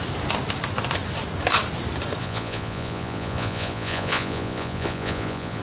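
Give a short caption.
Small scissors snipping through folded paper in short, scattered cuts with pauses between them, cutting decorative notches into the wings of a paper bat.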